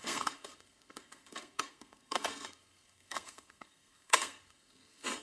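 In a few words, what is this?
knife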